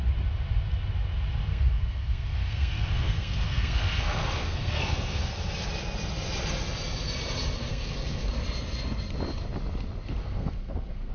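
Boeing C-17 Globemaster III's four Pratt & Whitney F117 turbofans at takeoff power as it lifts off and climbs overhead: a loud, deep rumble with a high whine that falls in pitch as the jet passes.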